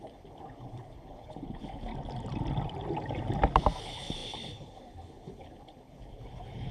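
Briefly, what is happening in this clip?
Scuba diver's regulator breathing heard underwater.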